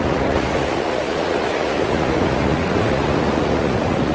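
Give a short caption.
Ocean surf: a continuous rushing wash of breaking waves and foam.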